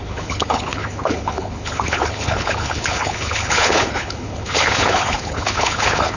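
Water splashing and dripping in irregular bursts as a mesh keepnet full of barbel is handled in the river and a fish is pulled from it, the loudest splashes about three and a half and four and a half seconds in. A steady low rush of flowing river runs underneath.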